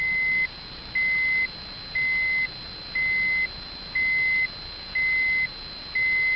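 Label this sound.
dosimeter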